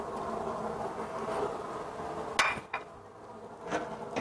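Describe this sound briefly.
Two-basket deep fryer with breaded salmon balls going into the oil: a steady buzzing hum.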